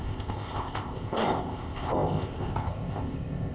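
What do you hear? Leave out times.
Footsteps and scuffs of people climbing through a narrow doorway in a concrete bunker, with a few sharp knocks.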